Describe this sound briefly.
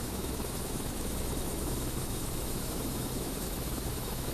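Steady helicopter noise: a low rotor beat under a broad rush, with a thin, high turbine whine on top.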